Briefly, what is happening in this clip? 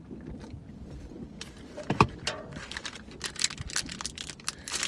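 Plastic wrapper of a protein bar being torn open and crinkled.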